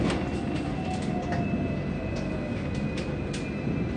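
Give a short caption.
Hong Kong double-decker tram running on its rails, heard from the upper deck.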